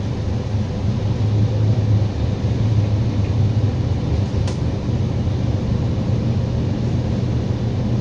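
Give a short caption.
Steady low rumble of a regional passenger train running at speed, heard from inside the carriage.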